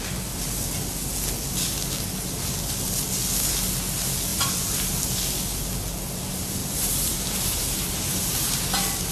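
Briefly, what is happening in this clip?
Vegetables sizzling steadily on a teppanyaki steel griddle.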